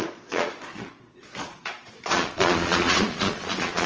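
Hands working open a trading-card box: a few short knocks and taps, then, from about two seconds in, a loud stretch of rustling and scraping packaging noise.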